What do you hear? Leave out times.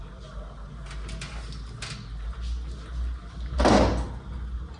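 A plastic tub being handled: quiet knocks and rustles.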